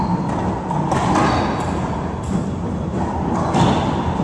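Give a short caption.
Racquetball rally.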